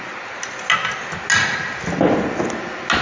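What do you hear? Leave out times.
Irregular clicks, taps and metallic clanks of hand tools and metal parts being handled while a light fixture's ballast is being changed.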